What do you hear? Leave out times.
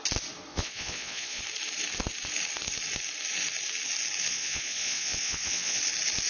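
Stick (MMA) arc welding with a 4 mm electrode on a MultiPro MMAG 600 G-TY inverter welder. Over a faint steady hum and a few light clicks.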